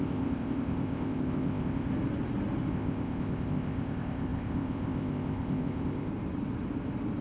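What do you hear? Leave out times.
Deutz-Fahr combine harvester running steadily with its unloading auger turning, pouring grain into a trailer: a constant loud engine and machinery drone with a strong low hum.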